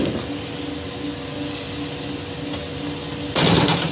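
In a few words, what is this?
basketball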